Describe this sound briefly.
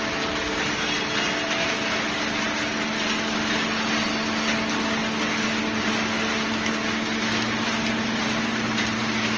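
Fully automatic horizontal hydraulic baling press running: a steady mechanical noise with a few held humming tones from its hydraulic power unit and motors.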